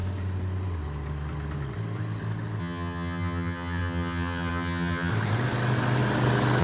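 Small gasoline engine of a hybrid remote-control slope mower running steadily as the mower drives over grass, growing louder over the last few seconds as it comes closer.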